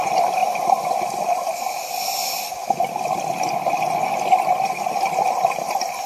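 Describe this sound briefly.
Scuba regulator breathing underwater.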